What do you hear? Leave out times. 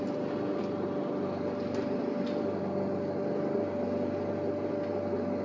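Condenser fan of a Carrier Performance Series central air conditioner still turning just after the unit shuts off: a steady, quiet hum with one faint held note.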